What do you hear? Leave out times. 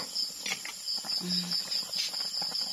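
Crickets chirping in a steady, fast-pulsing high trill, with a few light clicks of a metal ladle against the pan.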